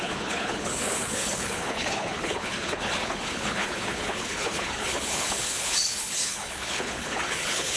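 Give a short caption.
Model railroad freight cars rolling past at close range, a steady clatter of wheels on the track with brief high wheel squeals on the curve.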